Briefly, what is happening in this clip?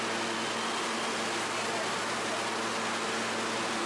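R160 subway train running into an underground station and slowing to a stop: a loud, steady rumble of wheels and motors with a steady hum.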